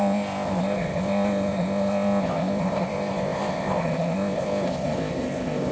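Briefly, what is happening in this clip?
Small Yamaha motorbike's single-cylinder engine running steadily under way, its note dipping briefly and picking back up several times as the rider eases and reopens the throttle, with road and wind noise.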